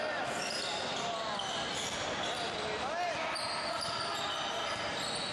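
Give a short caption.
Indoor basketball game on a hardwood court: the ball bouncing and players' voices calling out, echoing in the large gym.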